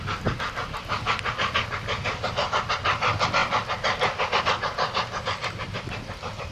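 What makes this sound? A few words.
steam locomotive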